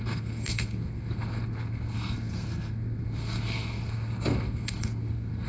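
Black Spyderco folding knife being opened and closed by hand. A sharp snap about half a second in as the blade swings out and locks, a few lighter clicks around the middle as the lock is released, and another sharp snap near the end as the blade shuts.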